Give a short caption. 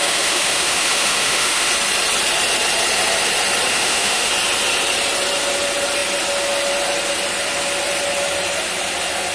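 2010 Mazda CX-7's 2.5-litre four-cylinder engine idling steadily.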